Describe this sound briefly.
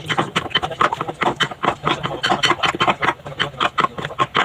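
A spoon beating a thick peanut-butter fudge mixture in a glass bowl.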